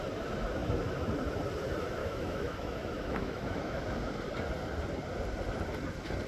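Steady wash of surf breaking on a sandy beach, with a low, uneven rumble underneath.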